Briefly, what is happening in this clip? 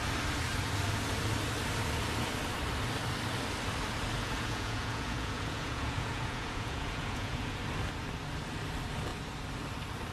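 Heavy rain falling, with road traffic passing on the wet street: a steady hiss of rain and tyres on wet tarmac.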